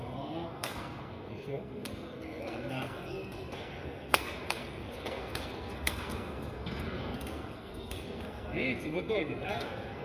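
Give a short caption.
Badminton rackets striking shuttlecocks, sharp cracks at irregular intervals from several courts, over steady background chatter of players echoing in a large sports hall.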